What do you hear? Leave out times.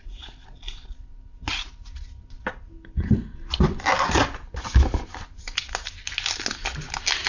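Crinkling and tearing of a Topps Heritage baseball card pack's wrapper being ripped open, with light rustling and clicks of cards and cardboard being handled.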